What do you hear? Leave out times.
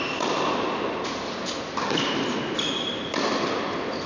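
Tennis rally on an indoor hard court: repeated sharp pops of racquets striking the ball and the ball bouncing, echoing in a large hall, with short high-pitched squeaks of sneakers on the court.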